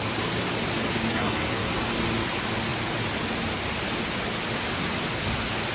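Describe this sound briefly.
Floodwater pouring from a subway station ceiling in a heavy cascade onto the platform edge and tracks: a loud, steady rush of falling water. Under it, a faint hum from a subway train pulling into the station.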